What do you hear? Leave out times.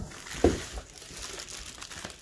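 Graphics card packaging being handled and opened.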